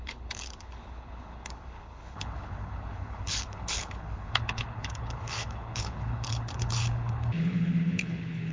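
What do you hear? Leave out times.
Hand ratchet and socket working the 10 mm valve-cover bolts off a Honda K24 engine.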